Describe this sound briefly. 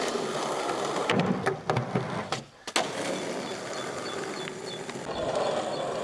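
Skateboard wheels rolling on rough asphalt, with sharp clacks of the board hitting the ground.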